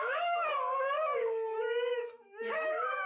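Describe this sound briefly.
Several Siberian Huskies howling together, long wavering howls overlapping one another.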